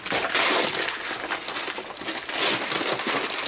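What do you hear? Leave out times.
Wrapping paper being torn and crumpled off a cardboard box by hand, a continuous crackling and ripping.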